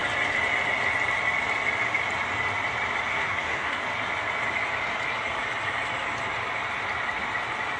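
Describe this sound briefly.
Model trains running on a layout: a steady whir of small locomotive motors and gears, with wheels rolling on the track.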